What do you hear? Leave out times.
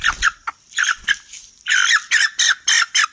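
Aseel hen clucking and squawking loudly in rapid, choppy series of calls.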